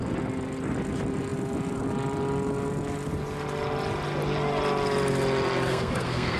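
Grob 115E Tutor's 180 hp Lycoming four-cylinder piston engine and propeller droning through a rolling aerobatic sequence. The engine's pitch slides up and down about halfway through as the aircraft rolls and changes direction.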